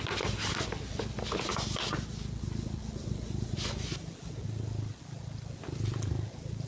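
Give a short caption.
Domestic cat purring steadily.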